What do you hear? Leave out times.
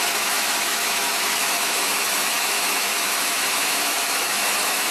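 Electric hand mixer with a balloon whisk running steadily, whirring as it whips egg white into foam in a ceramic bowl.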